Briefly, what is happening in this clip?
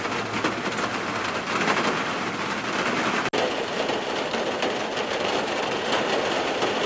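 Rain falling on a car's roof and windshield, heard from inside the cabin: a dense, steady patter of many small drops.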